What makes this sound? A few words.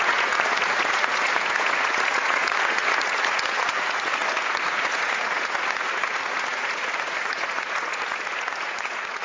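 audience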